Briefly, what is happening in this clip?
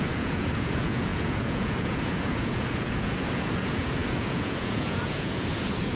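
Surf breaking and washing over a rocky, pebbly shore, with wind rumbling on the microphone; a steady wash of noise.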